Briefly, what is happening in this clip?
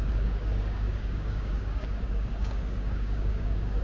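City street ambience: a steady low traffic rumble, with faint voices of passers-by.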